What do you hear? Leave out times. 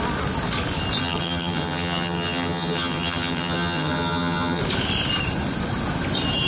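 Forest insects: a steady high-pitched whine.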